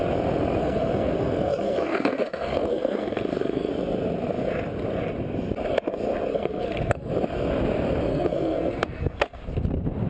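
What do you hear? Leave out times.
Skateboard wheels rolling on a concrete skatepark surface in a steady rumble, with occasional sharp clacks from the board.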